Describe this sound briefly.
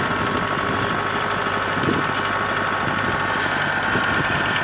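Kubota DC-70 rice combine harvester running close by.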